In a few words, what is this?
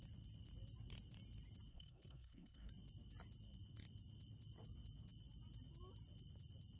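cricket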